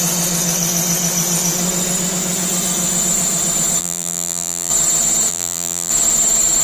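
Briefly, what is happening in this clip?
A K&T horizontal mill spindle, rigged as a lathe, turning a stainless shaft-steel bar with a carbide insert under power feed. The cut gives a steady high-pitched whine, the ringing of chatter in the cut.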